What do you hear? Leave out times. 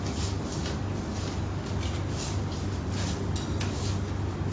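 Broom sweeping a floor: a run of uneven brushing strokes over a steady low hum.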